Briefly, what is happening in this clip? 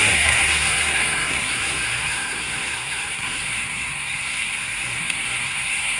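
Wind rushing over a GoPro's microphone during a parachute canopy descent.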